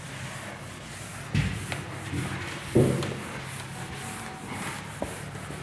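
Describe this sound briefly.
Whiteboard being wiped with a duster.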